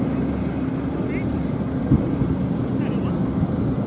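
Steady outdoor background at a cricket ground: a constant low hum with a faint distant voice or two and a couple of brief high chirps.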